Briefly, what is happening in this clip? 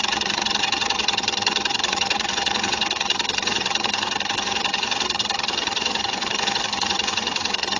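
A small machine running with a steady, rapid mechanical clatter that does not change.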